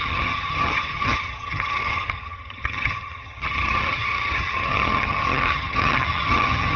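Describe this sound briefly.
KTM enduro dirt bike engine running and revving up and down as it is ridden over sand and up a bank, with heavy wind buffeting on the action camera's microphone.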